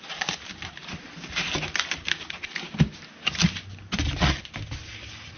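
Wheel packaging being handled and pulled off: plastic wrap and a cloth bag crinkling and rustling, with irregular crackles and a few dull knocks against the cardboard box about three to four and a half seconds in.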